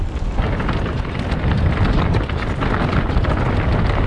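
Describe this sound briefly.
Mountain bike rolling down a dirt trail: wind buffeting the camera microphone with a heavy low rumble, tyres running over dirt and stones, and many small clicks and rattles from the bike.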